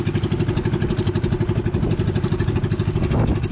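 Outrigger banca boat's engine running steadily, with a fast even beat and a steady hum.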